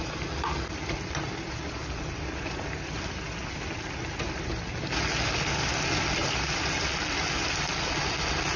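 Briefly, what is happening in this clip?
Sliced pork and onion stir-frying in a hot nonstick wok: a steady sizzle, with a wooden spatula scraping and tapping against the pan.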